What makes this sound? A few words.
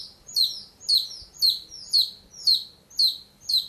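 bird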